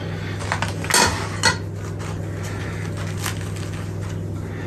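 A few light clinks and knocks of a ceramic plate being handled and set down on a metal baking tray, the sharpest about a second in, over a low steady hum.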